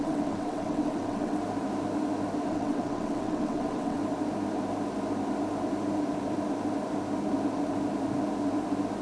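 Safari game-drive vehicle's engine running steadily, a constant hum with a few held tones over a noise bed.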